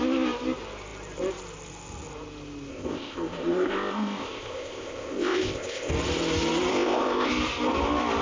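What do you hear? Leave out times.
A competition car's engine revving hard on a dirt course, its pitch rising and falling again and again with throttle and gear changes.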